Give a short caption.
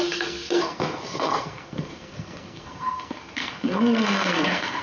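Canada Dry ginger ale poured from a can over ice into a plastic tumbler and fizzing.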